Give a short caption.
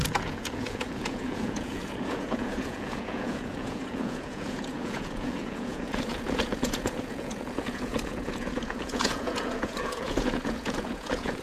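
Electric mountain bike riding over a rocky dirt trail: tyres crunching and rolling over stones under a steady rushing noise, with frequent sharp clicks and rattles from the bike hitting rocks.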